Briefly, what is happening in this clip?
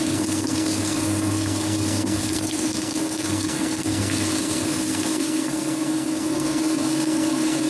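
Onions, crushed garlic, bay leaf and dried red chilies sizzling in oil in a steel wok, stirred with a wooden spatula that scrapes and taps the pan now and then. A steady hum runs underneath.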